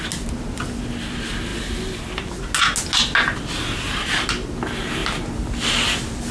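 A grooming brush swishing through a Maine Coon cat's long coat, in soft strokes. A quick cluster of sharp clicks, the loudest sound here, comes a little past halfway.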